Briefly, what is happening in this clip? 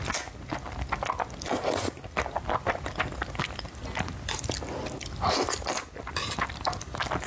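Close-up eating sounds.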